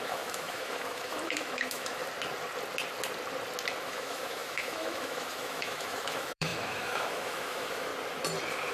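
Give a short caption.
Chegodilu, rings of rice-flour dough coated with soaked chana dal, deep-frying in hot oil: a steady sizzle with scattered sharp pops and crackles.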